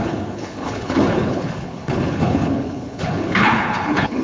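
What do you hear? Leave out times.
A horse's hooves thud on the soft sand footing of an indoor arena as it canters around a jumping course. The thuds come at an irregular pace, with louder ones now and then.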